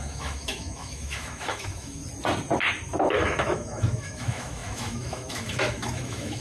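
Pool shot: the cue tip strikes the cue ball about two and a half seconds in, followed by a quick run of sharp ball-on-ball clicks and knocks as an object ball is driven into a pocket, then a single click a few seconds later.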